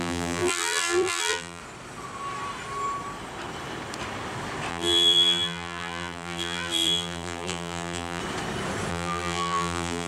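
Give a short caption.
Heavy trucks running slowly at a hairpin bend.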